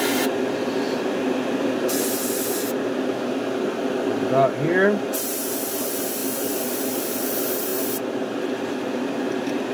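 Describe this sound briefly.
Airbrush spraying paint in bursts of hiss.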